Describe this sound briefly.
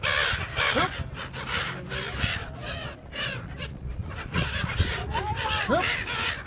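A flock of gulls calling over the water: many short, harsh cries overlapping without a break, with people's voices in the background.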